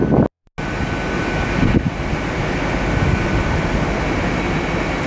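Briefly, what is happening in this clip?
Wind buffeting the microphone in gusts over a steady background hum with a faint high whine.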